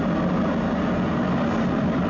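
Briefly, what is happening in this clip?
An aircraft coming in to land passing close by.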